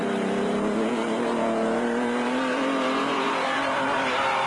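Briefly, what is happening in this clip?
Off-road racing vehicles' engines running hard at high revs as they pass. The engine pitch drops and climbs again several times, with gear changes and passing vehicles.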